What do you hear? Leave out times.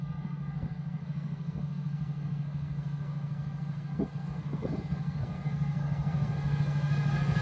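Colas Rail Freight Class 70 diesel locomotive hauling a freight train on approach, its engine a steady low drone that grows louder as it nears.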